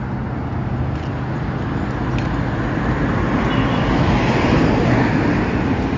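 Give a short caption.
Street traffic: car engines running and cars driving past.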